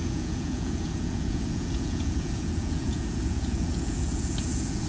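A steady low background rumble, with a few faint ticks above it.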